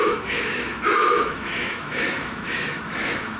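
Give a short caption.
A man breathing hard from the effort of lifting dumbbells.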